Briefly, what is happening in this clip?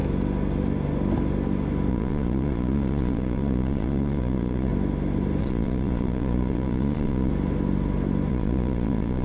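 Jacobsen TurfCat II's diesel engine running steadily under load, driving a 51-inch two-stage front-mount snowblower that is throwing snow.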